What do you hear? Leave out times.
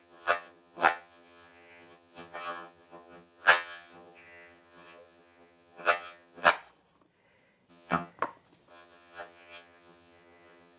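Kitchen knife chopping zucchini into large pieces on a wooden cutting board.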